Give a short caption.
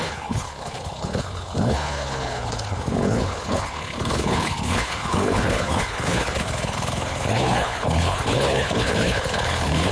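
Hard enduro dirt bikes climbing a steep, muddy wooded slope. Their engines rev hard and drop off again and again as the riders work the throttle for grip, with the pitch rising and falling all through. Several bikes pass in turn.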